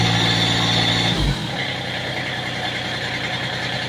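Diesel engine of a Massey Ferguson compact tractor running just after a cold start on glow plugs, the engine pre-warmed by a small heater under its tarp. The steady engine note drops about one and a half seconds in, with a low thump, and a fainter running hum carries on.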